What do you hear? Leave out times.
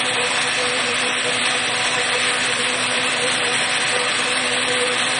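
Simplus electric blender running steadily at one speed, its motor humming evenly as it blends mango into juice.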